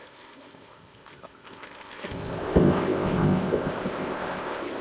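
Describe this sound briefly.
Fast river water rushing and splashing against a drift boat's metal hull as it drifts through a riffle, with many small slaps and ticks.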